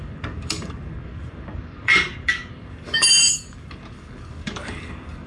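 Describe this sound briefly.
Socket ratchet clicking as it backs off the motorcycle's rear axle bolt.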